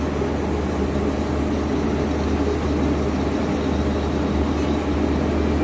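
Aerosol can of brake cleaner spraying in a steady hiss. The can is almost empty.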